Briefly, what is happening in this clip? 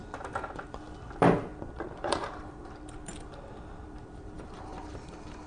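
Metal clicks and clinks of coaxial RF connectors and a through adapter being handled and fitted.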